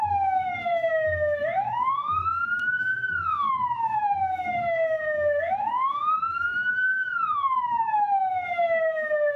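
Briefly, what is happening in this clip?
Police-vehicle siren in a slow wail.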